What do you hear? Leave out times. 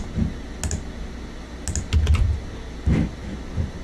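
Irregular clicks and taps of a computer keyboard and mouse, a few at a time with pauses between, some landing with a dull thump.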